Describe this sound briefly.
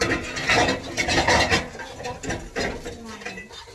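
A spatula stirring and scraping fried rice in a frying pan, with frequent clinks against the pan over a light sizzle.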